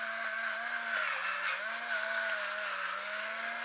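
Electric pepper grinder running: a steady motor whine over a grinding hiss, its pitch wavering a little as it grinds peppercorns.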